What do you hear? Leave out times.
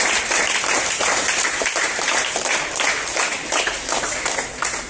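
A crowd of students applauding.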